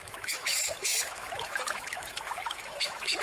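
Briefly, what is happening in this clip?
Grey-cheeked bulbul (cucak jenggot) giving harsh, rasping calls in short bursts, running into rapid chattering trills.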